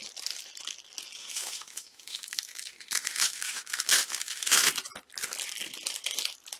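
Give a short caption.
Plastic trading-card wrappers crinkling and tearing as card packs are opened by hand: a steady run of crackling with louder flurries now and then.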